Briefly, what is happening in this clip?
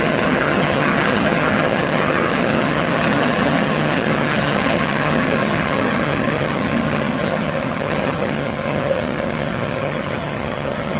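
Class 08 diesel shunter's English Electric six-cylinder engine running as the locomotive draws away, its sound fading steadily. Short high chirps, often in pairs, sound over it throughout.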